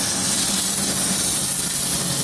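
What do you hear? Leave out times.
MIG welding arc on steel plate.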